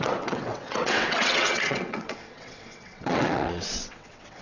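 Metal clinks and scraping from a screwdriver prying at the band and the steel input drum assembly of a 4L60E automatic transmission being worked out of the case, the band being fused to the drum. Sharp clicks at first, a stretch of dense scraping about a second in, and a louder clatter about three seconds in.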